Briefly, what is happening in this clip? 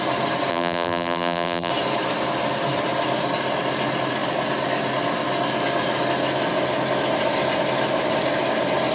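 Vertical milling machine spindle running steadily with an edge finder in the collet while the workpiece center is being located.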